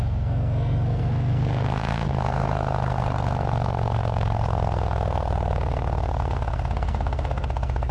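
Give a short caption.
Harley-Davidson Road Glide's V-twin engine running at road speed. The engine note falls and climbs again a few times as the bike slows and picks up speed.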